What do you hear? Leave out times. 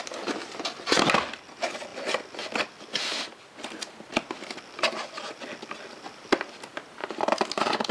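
Hands handling a small cardboard box: scraping, rubbing and rustling, with many short sharp taps and clicks as the cardboard is gripped, turned and pried at.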